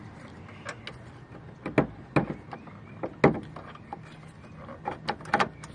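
Plastic oil filter housing of a Fiat 500's 1.4 L engine knocking and scraping against engine-bay parts as it is worked down into place by hand. Irregular short knocks and rubs, the two loudest about one and a half and three seconds in.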